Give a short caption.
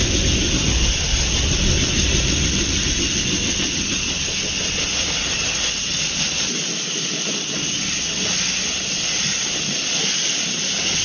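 Hose spray nozzle hissing as a jet of water rinses a heavily lint-clogged air-conditioner condenser coil, the water spattering against the metal fins.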